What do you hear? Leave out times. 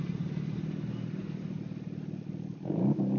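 Mitsubishi Lancer Evolution turbocharged four-cylinder engines running at low revs as the cars pull away over grass one after another, the engine note wavering up and down.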